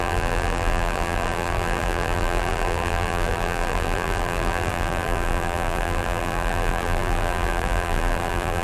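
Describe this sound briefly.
Steady cabin noise inside a Boeing 717 stopped on the ground, its rear-mounted Rolls-Royce BR715 turbofans idling: an even hum and rumble with no change.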